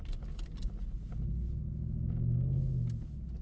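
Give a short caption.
Ford F-150's 5.0-litre V8 running and tyres rolling on a dirt track, heard from inside the cab as a steady low rumble. The engine swells a few times as the truck accelerates.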